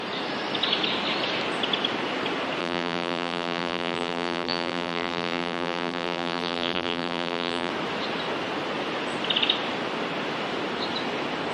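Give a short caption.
A small stream rushing over rocks, a steady hiss of water.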